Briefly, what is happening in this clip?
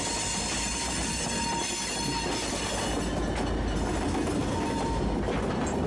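Covered hopper cars rolling past with wheel clatter behind an EMD GP30 locomotive, whose K5LA five-chime air horn sounds a grade-crossing signal up the line: two long blasts, a short one.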